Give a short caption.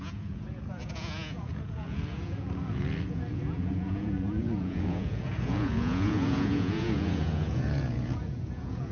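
Motocross bikes racing.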